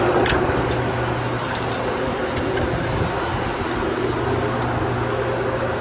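Steady low mechanical hum with a few faint ticks and clicks.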